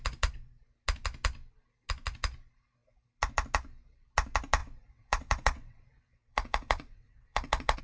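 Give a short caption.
Typing on a stock KeebMonkey WK870 aluminium TKL keyboard with Gazzew U4Tx tactile switches, Cherry-profile PBT keycaps and a PC plate.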